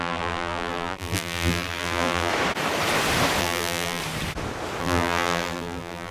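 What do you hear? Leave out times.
Ocean surf washing over a rocky reef shoreline, rising and falling in slow swells.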